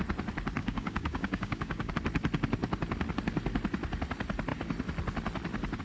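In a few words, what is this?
helicopter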